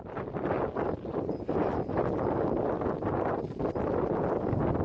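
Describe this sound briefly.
Continuous rustling and scuffing: footsteps and small hooves on dry, stony ground, with leafy branches brushing.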